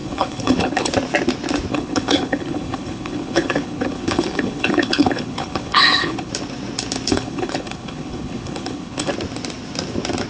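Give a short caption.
Hard plastic toy parts clicking, tapping and scraping against each other as a small figure is worked onto a Treasure X Dino Gold toy dinosaur's saddle: faint, scattered small clicks.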